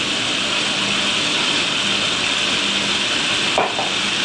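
Catfish pieces deep-frying in a pot of hot oil: a steady, even sizzle.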